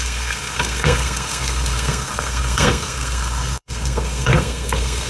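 Thin layer of beaten egg sizzling steadily in an oiled rectangular omelette pan over low heat, with three sharp clicks.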